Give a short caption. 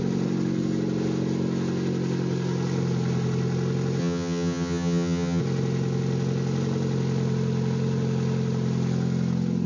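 Nissan Sentra 1.8-litre four-cylinder engine cold-started with no exhaust fitted, running unmuffled.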